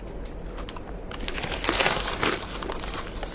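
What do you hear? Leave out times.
Close-miked chewing and eating mouth sounds.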